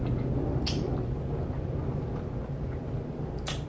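Two sharp mouth clicks while hard cola candies are sucked and chewed, one about a second in and one near the end, over faint room hum.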